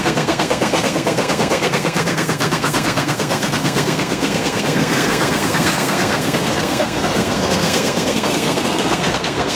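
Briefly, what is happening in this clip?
Two steam locomotives, NM25 and W22, double-heading a train past at speed, their exhausts chuffing in a fast, steady rapid-fire beat.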